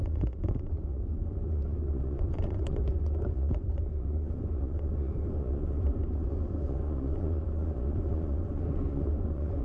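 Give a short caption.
Wind buffeting the microphone of a moving camera, a steady deep rumble, with tyre noise on rough, cracked asphalt.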